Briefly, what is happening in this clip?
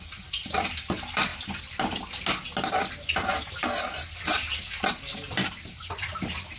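A metal spoon stirring and scraping chopped onions frying in oil in a non-stick kadhai: irregular clinks and scrapes of the spoon against the pan over a faint sizzle.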